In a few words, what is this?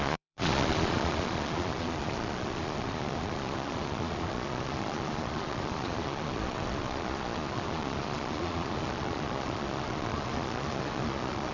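rain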